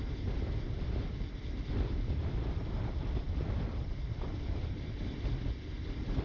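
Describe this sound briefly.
Wind rushing over the microphone of a camera riding on a moving bicycle, a steady low rumble mixed with the noise of the ride.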